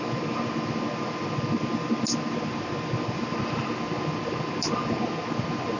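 Two computer mouse clicks, about two and a half seconds apart, over the near silence of a quiet room.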